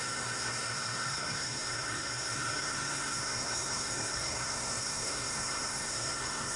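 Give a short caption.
Small permanent-magnet DC motor running steadily with an even, continuous whine.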